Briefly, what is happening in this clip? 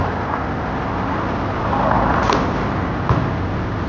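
A basketball bouncing on a hard outdoor court, a few separate thuds.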